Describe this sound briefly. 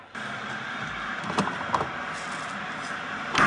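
Glass electric kettle heating water with a steady hiss, after a glass mug is set down on the counter with a clink.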